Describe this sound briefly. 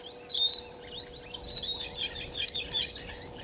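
Brown-headed parrots calling.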